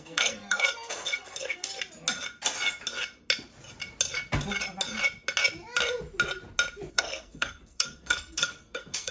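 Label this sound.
spoon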